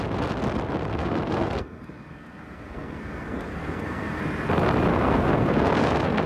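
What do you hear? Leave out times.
Heavy wind buffeting the microphone on a Yamaha BWS (Zuma) 50cc scooter running at its top speed of about 63 km/h, with the scooter's running noise underneath.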